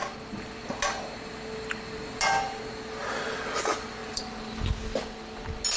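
Scattered knocks and clinks of metal kitchen utensils on pans and the counter, about six of them spread out, over a faint steady hum and the light hiss of a butter-and-lemon pan sauce reducing on the stove. The sound cuts out briefly near the end.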